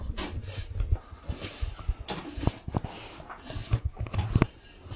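A child's small rake scraping and rustling through wood shavings on a rubber stable mat, with irregular knocks and low bumps.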